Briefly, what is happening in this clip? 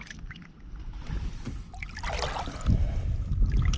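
Lake water splashing and sloshing beside a boat as a hand reaches in for a weak bass floating at the surface.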